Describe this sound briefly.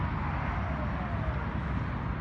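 Steady traffic noise from a busy multi-lane highway.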